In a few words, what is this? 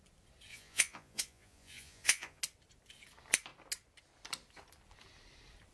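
revolver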